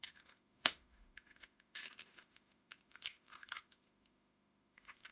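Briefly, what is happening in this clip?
Eggs being cracked into a glass bowl.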